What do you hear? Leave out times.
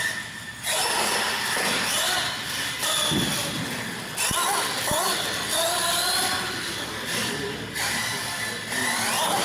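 Radio-controlled monster truck running on a concrete floor: its motor whines up and down in pitch as it speeds up and slows, with repeated knocks from bumps and landings. Voices can be heard in the background.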